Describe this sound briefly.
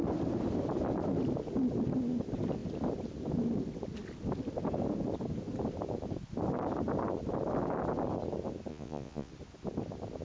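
Wind buffeting the microphone.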